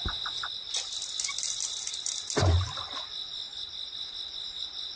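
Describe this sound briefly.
A steady, high-pitched chorus of night insects, crickets among them.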